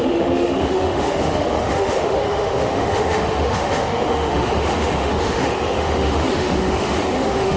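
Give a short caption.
Senboku Rapid Railway 5000-series electric train accelerating past at close range.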